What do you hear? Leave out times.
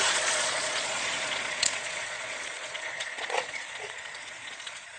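Raw chicken pieces hitting hot desi ghee in a karahi.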